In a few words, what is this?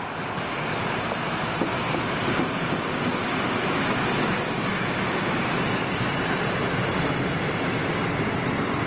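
train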